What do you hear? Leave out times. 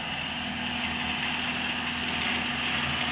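Tractor engine running steadily while a boom-mounted ELHO Tornado 560 chopper spins, cutting brush and undergrowth; a continuous, even mechanical drone.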